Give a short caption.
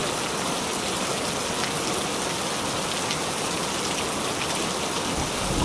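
Recorded rain-and-thunder ambience: steady rain throughout.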